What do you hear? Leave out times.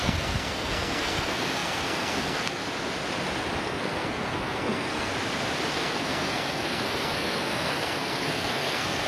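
Waterfall cascading down a rocky gorge: a loud, steady rush of falling water.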